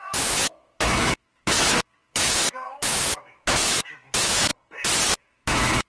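Loud bursts of static hiss, each about a third of a second long, repeating regularly about one and a half times a second, with faint dialogue audible in the gaps between bursts.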